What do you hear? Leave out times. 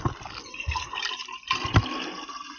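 Water running and splashing from a village street water pump.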